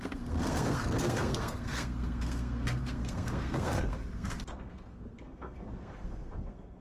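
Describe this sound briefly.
Fishing boat's engine humming steadily under heavy wind buffeting and crackle on the microphone.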